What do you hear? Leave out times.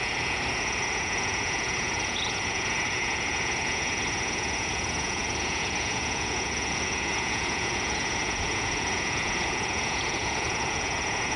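Steady insect chorus over a constant background hiss, with a steady high whine and a few faint brief high sounds scattered through it.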